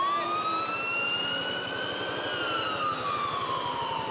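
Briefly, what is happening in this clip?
Emergency vehicle siren on the wail setting.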